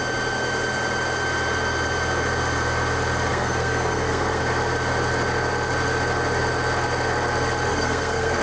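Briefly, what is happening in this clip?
Mazak CNC lathe running a live-tool end-milling cycle with coolant on: a steady high whine over machine hum.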